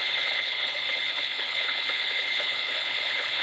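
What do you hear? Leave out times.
Electric rotary tool (die grinder) running with a steady high whine as its bit bores into a rubber stopper spinning in a lathe, the lathe running underneath.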